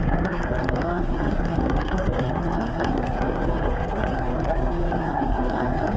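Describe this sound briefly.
Electric mountain bike's motor whining steadily in turbo assist, its pitch slowly rising and falling with the riding speed, over a constant rush of wind and tyre noise on asphalt.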